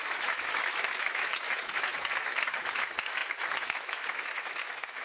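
Crowd applause, many hands clapping at once, beginning to fade over the last couple of seconds.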